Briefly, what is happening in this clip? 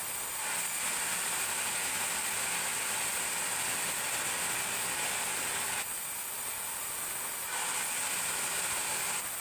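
Sawmill band saw running, cutting meranti wood with a loud steady high hiss.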